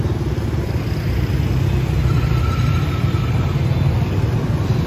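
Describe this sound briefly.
City street traffic.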